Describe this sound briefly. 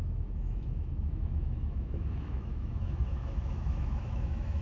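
Steady low road and engine rumble of a car moving in traffic, heard from inside the cabin.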